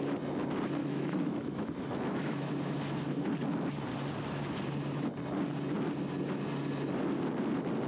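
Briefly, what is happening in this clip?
Bajaj Pulsar N150's 150cc air-cooled single-cylinder engine running flat out at a steady pitch near 9,000 rpm in fifth gear, at its top speed of about 116 km/h. Heavy wind blast rushes over the microphone.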